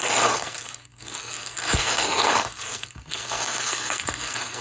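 Plastic poly mailer crinkling and rustling as it is torn open by hand, in three stretches with short pauses about one and three seconds in.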